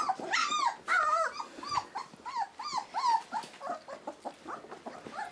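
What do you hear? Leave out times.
A litter of young puppies whimpering and squealing together.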